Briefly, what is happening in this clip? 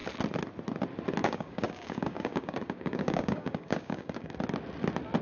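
New Year fireworks going off without a break.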